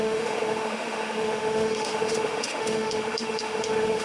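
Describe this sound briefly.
Knife slicing ginger root on a plastic cutting board: scattered sharp clicks as the blade meets the board, over a steady hum.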